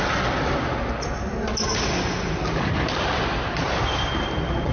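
Badminton rally in an echoing sports hall: several sharp smacks of rackets striking the shuttlecock, the loudest about a second in, and short high squeaks of shoes on the court floor.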